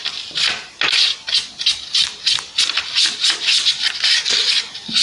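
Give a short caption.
A sponge scrubbing hard and fast inside an old Black & Decker belt sander's opened housing, in quick, uneven scratchy strokes, wiping out caked sawdust.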